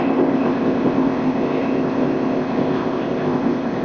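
Vintage subway train running, heard from inside the car: a steady running noise of the car on the rails.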